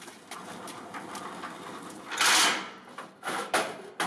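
Corrugated steel shed door being handled: a loud scrape a little over two seconds in, then a quick run of sharp metallic knocks and rattles.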